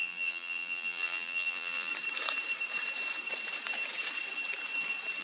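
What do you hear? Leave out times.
Steady high-pitched drone of insects, with faint scattered clicks and rustles.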